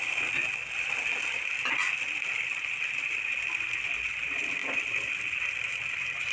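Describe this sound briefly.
Steady hiss of a wok of soaked dried-mango (amchur) liquid heating on a gas stove.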